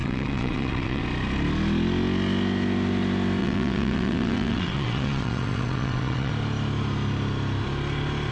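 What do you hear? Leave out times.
ATV engine running under load on a trail ride.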